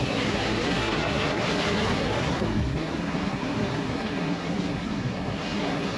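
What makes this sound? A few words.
wind and waves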